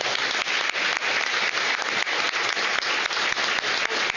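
Audience applauding: many people clapping together, a few sharp single claps standing out from the crowd.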